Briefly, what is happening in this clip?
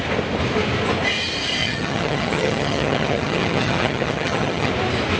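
Long train of coal gondola cars rolling steadily past: a continuous rumble and rattle of steel wheels on rail, with frequent short high-pitched squeaks and clicks from the wheels.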